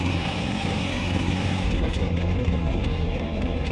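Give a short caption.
Honda CB750 chopper's inline-four engine running loud on the move, with a constant rush of wind noise.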